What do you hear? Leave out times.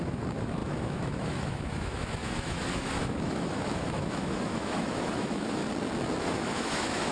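Sea-Doo personal watercraft running on open water: a steady engine drone under wind buffeting the microphone and water splashing, with louder gusts now and then.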